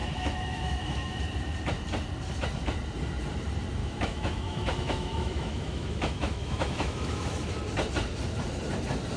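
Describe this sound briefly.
A JR West 225-series electric multiple unit pulling away and accelerating. Its inverter-driven traction motors whine in tones that climb steadily in pitch, over a heavy rumble and the clack of wheels over rail joints.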